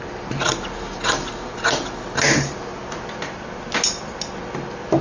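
Scissors snipping through several layers of folded fabric: a handful of separate short cuts, the loudest a little under two and a half seconds in. Near the end comes a metallic clink as the scissors are set into a metal pencil tin.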